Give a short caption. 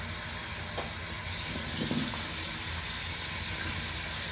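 Bathroom tap running steadily into the sink after a shave.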